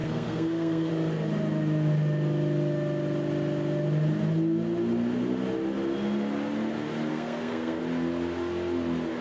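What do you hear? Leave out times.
Jeep 4.6-litre straight-six stroker engine running on an engine dynamometer during a power pull.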